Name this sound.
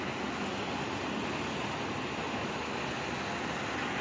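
concrete mixer truck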